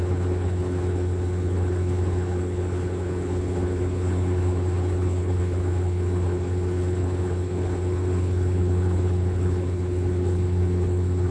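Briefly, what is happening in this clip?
Cabin noise of a Bombardier turboprop airliner climbing after takeoff: a steady propeller drone with a strong low hum and a few steady higher tones above it.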